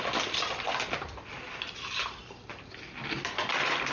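Hand-cooked crisps and their packet crackling and crunching as they are eaten: a run of small crackles, with a louder, longer crinkle shortly before the end.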